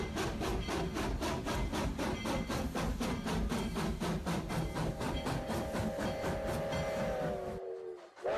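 Steam locomotive chuffing in rapid, even exhaust beats, fading as a steam whistle comes in with a chord of several notes. The whistle breaks off, gives two short rising toots, then sounds steadily again near the end.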